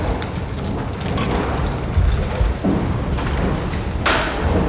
schmiere auf zahnradantrieb von webmaschine zur aufbereitung der rohwolle - im industrie museum cromford
soundmap nrw/ sound in public spaces - in & outdoor nearfield recordings